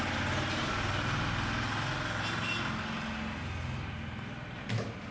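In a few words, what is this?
vehicle engine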